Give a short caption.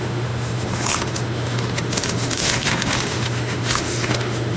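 Newspaper being handled and turned by hand.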